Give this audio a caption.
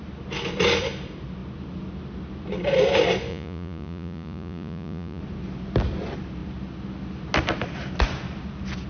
Soundscapes > Indoors
The sound of a drawing studio.